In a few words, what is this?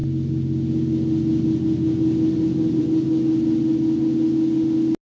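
bass guitar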